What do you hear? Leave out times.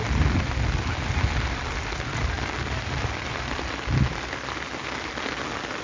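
Heavy rain falling in a steady hiss, with a few brief low rumbles now and then.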